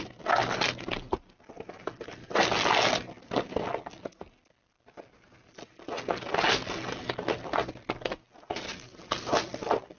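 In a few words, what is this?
card pack wrapper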